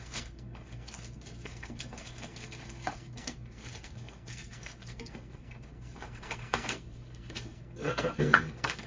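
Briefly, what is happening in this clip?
A cardboard trading-card hobby box being opened and its foil card packs handled and stacked: scattered taps, clicks and crinkling rustles.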